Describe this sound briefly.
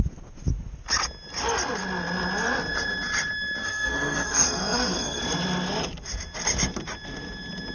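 Traxxas TRX-4 RC crawler's electric motor and geared drivetrain whining as it crawls over a log, its tyres scraping and knocking on bark and snow.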